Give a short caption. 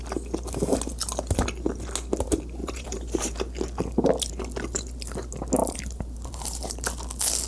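Close-miked chewing and biting of a cheese pizza, a dense run of small mouth clicks.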